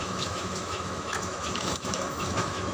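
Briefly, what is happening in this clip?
Paper dona (leaf-cup) making machine with two dies running.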